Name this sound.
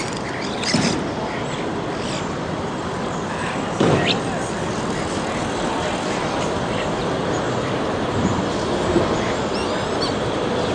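starling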